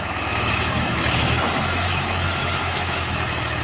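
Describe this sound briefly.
Eicher tractor's diesel engine running under load while towing a bogged-down tractor. Its level drops and picks up again several times.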